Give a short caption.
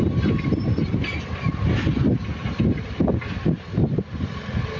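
Loaded dump truck driving slowly along a dirt haul road, its diesel engine running with a loud, uneven low rumble.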